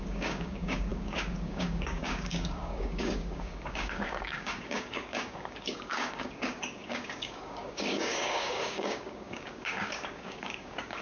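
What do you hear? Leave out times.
Close-miked chewing of mouthfuls of rice and beef-rib soup, a steady run of small sharp, wet mouth clicks and smacks.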